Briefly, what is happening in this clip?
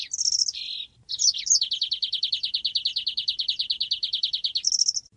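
Male streaked weaver (manyar) singing in full voice.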